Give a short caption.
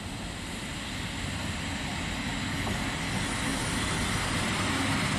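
The ETR 252 'Arlecchino' electric multiple unit rolling slowly past, getting louder as it draws near, its wheels squealing with several high, thin tones over the rumble of the wheels on the track.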